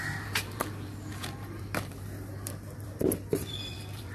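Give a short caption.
Harsh crow-like bird caws on and off, with several sharp cracks or snaps.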